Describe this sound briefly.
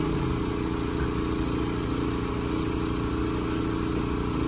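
Mini excavator engine and hydraulics running steadily.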